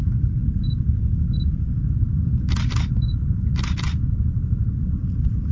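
Camera shutter firing in two short bursts of quick clicks, about a second apart, over a steady low rumble, with three short high-pitched beeps.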